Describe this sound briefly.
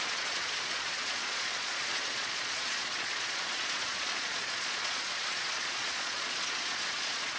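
Large hail pounding the pavement in a heavy hailstorm, a dense, steady clatter of countless impacts.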